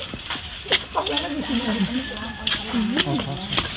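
Background chatter of several people talking at once, with a few sharp clicks or knocks in between.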